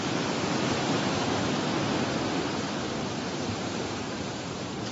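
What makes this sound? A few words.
sea waves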